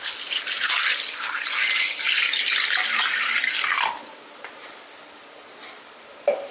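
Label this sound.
pouring water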